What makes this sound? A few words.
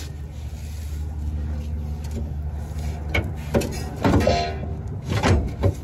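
hand tools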